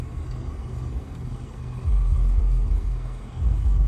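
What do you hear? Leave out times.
Deep bass from a newly installed subwoofer behind the seat of a Smart car, coming in long sustained pulses that start and stop.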